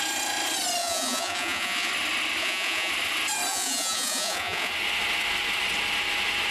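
Circular saw bench cutting through logs: the spinning blade's high whine sags in pitch and recovers as it bites through each log, three times (at the start, about three and a half seconds in, and near the end), with a steady hiss of the running blade in between.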